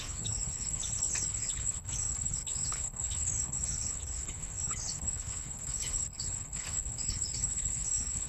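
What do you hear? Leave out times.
A steady, high-pitched insect drone, with many quick, high, falling bird chirps scattered over it and a low rumble underneath.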